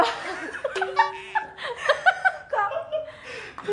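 Women laughing, with a woman's voice breaking into laughter and short exclamations.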